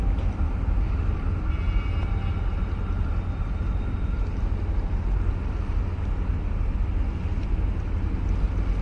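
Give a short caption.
Steady low rumble of a large container ship and its harbour tug under way at slow speed.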